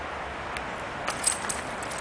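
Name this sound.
dog collar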